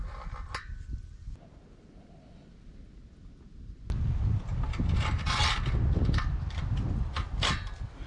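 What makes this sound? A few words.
metal bars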